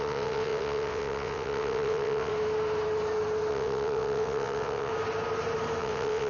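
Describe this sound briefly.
Wheat thresher running under load as wheat is fed into it, with a steady, loud high hum over a low rumble.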